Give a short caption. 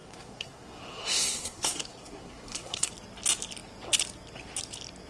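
Close-up eating sounds of a person chewing mouthfuls of fried instant noodles.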